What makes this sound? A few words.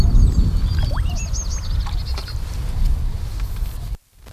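wind noise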